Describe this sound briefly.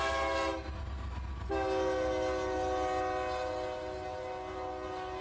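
Union Pacific freight locomotive's air horn sounding.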